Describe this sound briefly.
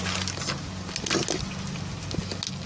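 A steady low mechanical hum, like a motor running.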